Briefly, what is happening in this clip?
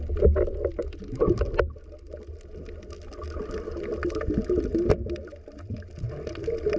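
Muffled underwater water noise picked up by a submerged camera: gurgling and sloshing with a low rumble, broken by scattered small clicks and knocks.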